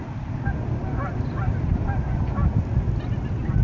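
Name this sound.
goose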